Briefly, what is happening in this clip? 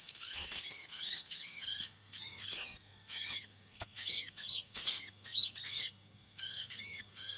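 Sunbird lure recording: a noisy, busy stream of rapid high-pitched arched chirps and twitters from kolibri ninja and sogok ontong (sogon) sunbirds calling together, in dense runs with short breaks.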